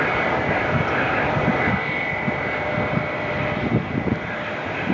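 Boeing 757-200 jet airliner on final approach: a steady jet whine with a high fan tone over a broad rush, with irregular low thuds underneath.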